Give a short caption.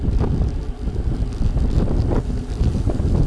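Heavy wind noise on the microphone while riding a bicycle, over a low steady road rumble.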